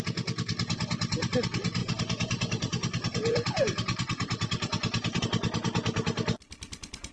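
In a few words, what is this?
chaff cutter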